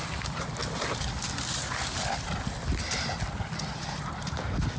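Two Great Danes' paws scuffing and thudding irregularly on sandy, leaf-strewn ground as they tug a Jolly Ball between them, with one louder thump near the end.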